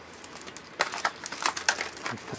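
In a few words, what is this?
plastic packaging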